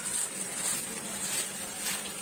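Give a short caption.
Tissue paper rustling softly as the layers of a folded tissue-paper flower are pulled apart and fluffed out by hand.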